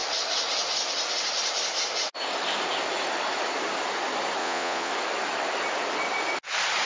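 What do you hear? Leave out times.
Forest ambience of insects chirping.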